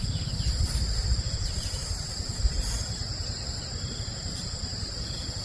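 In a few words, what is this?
insects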